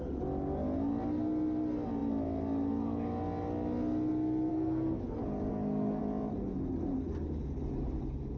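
Ford Escort RS 2000 rally car's engine heard from inside the cabin, pulling up through the revs about a second in and holding steady. It drops off near the middle and fades to a low rumble as the driver eases off.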